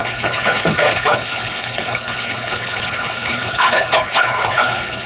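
Banana heart sizzling in tomato sauce in a metal wok while a ladle stirs it, with a few sharp scrapes and knocks of the ladle against the pan about half a second in and again near three and a half seconds in.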